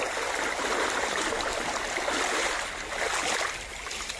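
Flowing, splashing river water, with a couple of sharper splashes about three and a half seconds in and again near the end.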